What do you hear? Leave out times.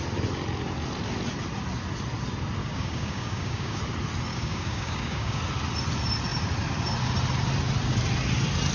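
Street traffic around a roundabout: a steady rumble of passing motor vehicles.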